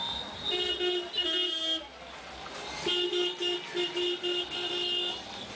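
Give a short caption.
Street traffic with vehicle horns honking in runs of short toots, several quick blasts at a time.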